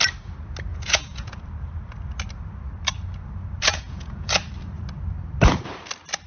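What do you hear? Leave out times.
Shotgun fired in quick strings.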